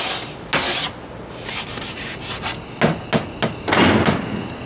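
Chalk scraping and rubbing on a chalkboard in separate strokes. There are single strokes near the start, a quick run of short strokes about three seconds in, and a longer rubbing stroke just after four seconds.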